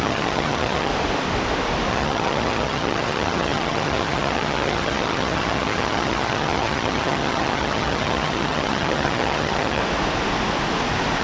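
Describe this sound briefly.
Rushing water, a steady, even rush with no break.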